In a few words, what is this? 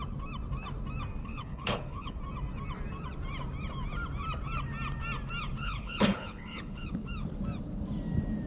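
gulls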